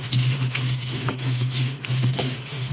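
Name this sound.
grinding stone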